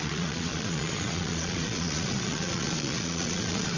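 A steady low mechanical drone over a constant hiss.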